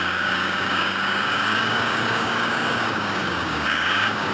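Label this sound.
diesel engine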